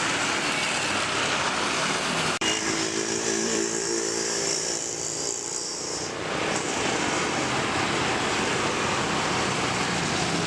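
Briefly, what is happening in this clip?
Boeing 777-300ER's GE90 jet engines during its landing roll-out: a steady, wide rumble with faint falling whine tones.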